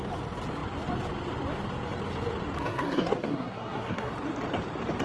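A steady vehicle noise runs throughout, with faint voices in the background and one sharp knock a little over two and a half seconds in.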